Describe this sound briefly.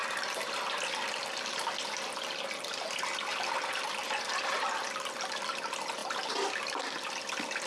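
Water running steadily through a small recirculating sluice and splashing into a bucket, fed by a water pump, with a steady hum underneath.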